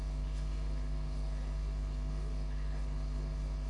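Steady electrical mains hum: a constant low buzz with many evenly spaced overtones that holds level throughout.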